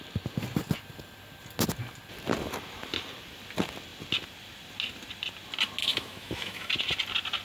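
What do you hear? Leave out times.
Hand tools and small parts being handled on a workbench: scattered clicks, taps and knocks as pliers and wires are picked up and set down.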